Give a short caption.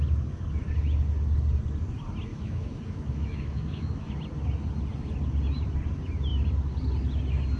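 Scattered short bird chirps and whistles over a steady low rumble.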